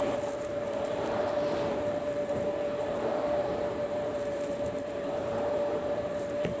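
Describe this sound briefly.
Vacuum cleaner running steadily with a high motor whine over an airflow rush, its hose and crevice tool drawn across carpet.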